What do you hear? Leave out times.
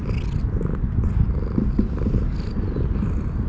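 Domestic cat purring steadily right against the microphone, a continuous low rumble.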